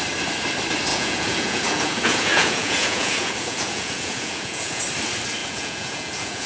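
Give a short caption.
Freight train of gondola and tank wagons rolling past, wheels clattering rhythmically over the rail joints.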